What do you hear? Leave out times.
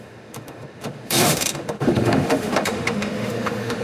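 Hand-tool work on a truck's fasteners: an irregular string of sharp clinks and knocks as screws are worked loose and tools and parts are set down, thickest in the first two-thirds.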